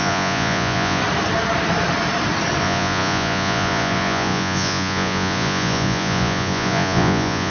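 Machinery of a 5-gallon bottled water filling line running: a steady mechanical hum and hiss with a faint whine that fades about halfway through, and a brief knock about six and a half seconds in.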